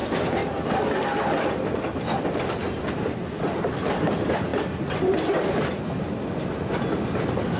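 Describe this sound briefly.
EMD SD40-3 diesel locomotive rolling past slowly.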